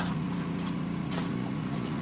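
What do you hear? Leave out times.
A steady motor hum like a small engine running.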